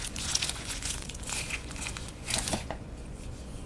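Thin plastic wrapper crinkling as it is pulled off a small boxed gadget, with one louder rustle near the end; it stops about three seconds in.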